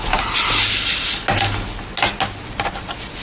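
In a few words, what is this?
handling noise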